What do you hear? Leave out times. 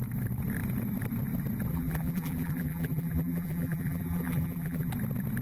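Steady, loud low rumble of a running vehicle, unchanging in level and pitch throughout.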